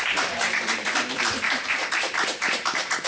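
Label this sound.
applause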